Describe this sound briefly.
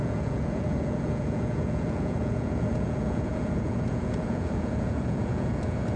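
Detroit Diesel Series 60 diesel engine of an MCI D4000 coach pulling hard, heard from inside the bus.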